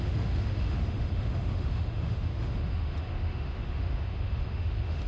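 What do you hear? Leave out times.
Steady low rumble of a moving vehicle, heard from on board, running at an even level with no distinct knocks or changes.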